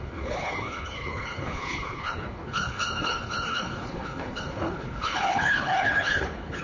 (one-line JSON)
{"title": "Lindower Str., Berlin, Deutschland - The Escalator Acts Up/Die Rolltreppe spielt auf", "date": "2018-09-03 13:02:00", "description": "S-Bahn station Berlin Wedding. At noon. Many people come out of the subway, drive up the escalator in a glass-roofed room to the S-Bahn, others go down the steps next to it to the subway. In between is the busy Müllerstraße. All the sounds come from this escalator. I walk around and take the stairs. Most people react unmoved to the sounds as if it were everyday life in Berlin. Three hours later, the escalator is noiselessly rhythmic again.\nS-Bahn Station Berlin Wedding. Mittags. Viele Leute kommen aus der U-Bahn, fahren die Rolltreppe in einem glasüberdachten Raum zur S-Bahn hoch, andere gehen die Stufen daneben zur U-Bahn runter. Dazwischen die vielbefahrene Müllerstraße. Die Geräusche kommen alle nur von dieser einen Rolltreppe. Ich umlaufe und befahre die Treppe. Die meisten Menschen reagieren unbewegt auf die Geräuschkulisse, als sei das Alltag in Berlin. Drei Stunden später ist die Treppe wieder geräuschlos rhythmisch.", "latitude": "52.54", "longitude": "13.37", "altitude": "38", "timezone": "GMT+1"}